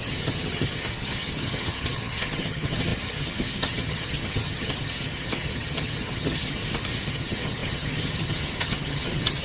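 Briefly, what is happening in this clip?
Aluminium pressure cooker hissing steadily as steam escapes from its valve, the sign that it is up to pressure.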